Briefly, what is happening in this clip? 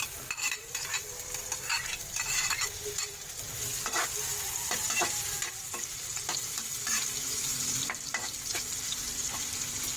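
Chopped garlic and onion sizzling in hot oil in a metal wok.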